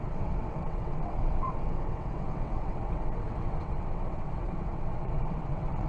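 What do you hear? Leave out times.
John Deere 6190R tractor's six-cylinder diesel engine running steadily under load while pulling a reversible plough, heard from inside the cab.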